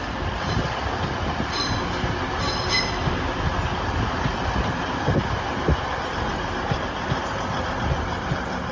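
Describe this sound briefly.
A train running on the track.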